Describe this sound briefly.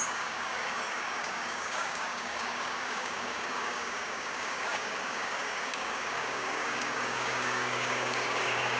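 A distant engine drone over steady outdoor background noise.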